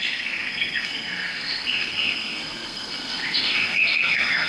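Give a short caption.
Small birds chirping and calling, many short sweeping notes overlapping, over a steady high-pitched tone.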